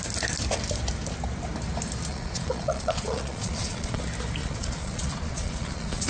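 Weimaraner puppies giving small high squeaks a few times, most of them around the middle, among scattered light clicks and scuffs of their paws on concrete.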